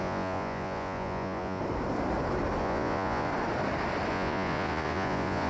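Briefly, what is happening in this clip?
Sea surf: waves breaking on the shore and washing back.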